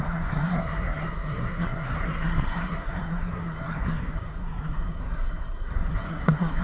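Wind rushing over the camera microphone during a paraglider flight, a steady low buffeting, with faint short high beeps from a variometer at changing pitches. A single sharp click near the end.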